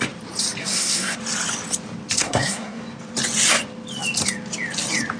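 A wheel with its summer tire being rolled across a concrete floor: irregular light scuffs and rubs, a few quick ones close together and a longer one about three and a half seconds in.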